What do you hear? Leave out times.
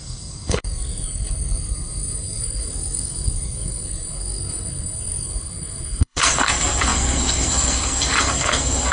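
Insects shrilling in a steady high tone.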